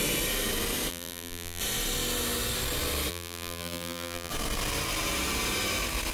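Very loud, harsh, distorted noise at a steady level, with a low rumble underneath.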